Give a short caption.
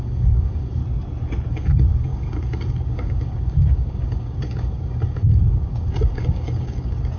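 Wire whisk clicking and scraping against a glass mixing bowl as it stirs flour, sugar and melted butter into a batter.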